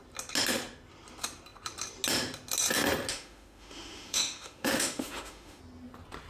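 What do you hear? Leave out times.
Coins dropped one at a time through the slot of a bear-shaped coin bank.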